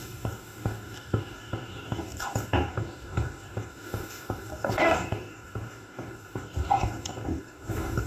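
A wet hand patting and smoothing water over a raw jowar (sorghum) roti on a tawa: a run of soft, irregular pats, a few of them louder.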